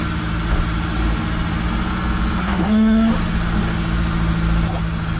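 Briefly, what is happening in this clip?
Car engine running at low speed, heard from inside the cabin as a steady low hum.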